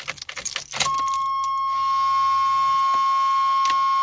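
Keys jangling and clicking in the ignition of a 1987 Chevy Celebrity. About a second in, a steady high-pitched dashboard warning tone sounds and holds, and a second, lower tone joins about a second later.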